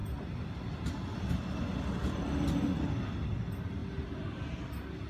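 Metronom double-deck passenger coaches rolling past close by: a steady low rumble of wheels on rail, with a few short sharp clicks along the way.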